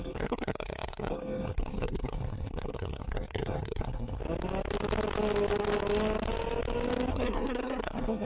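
Toyota Corolla Twin Cam's twin-cam four-cylinder engine, heard from inside the cabin, revving hard under load; its note climbs from about three and a half seconds in, holds high, and drops near the end. Short clicks and rattles, typical of gravel striking the underside on a loose surface, run over it.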